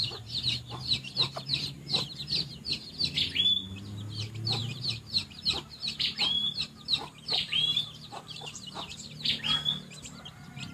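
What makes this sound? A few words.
chicks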